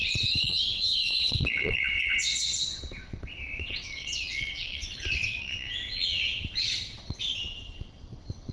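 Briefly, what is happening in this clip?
Caged songbirds singing long, varied phrases of clear whistles, trills and buzzy notes, broken by short pauses.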